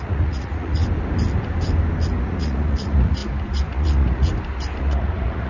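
Ratchet wrench clicking steadily, about two and a half clicks a second for some five seconds, as a 13 mm socket on an extension and flexible joint backs out the last bolt of the poppet valve cover on a Mercury two-stroke outboard.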